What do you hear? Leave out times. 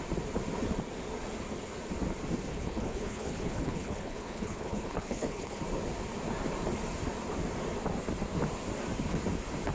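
Express passenger train running along the line: a steady rumble and rattle from the moving coach, with many short irregular clatters from the wheels on the track.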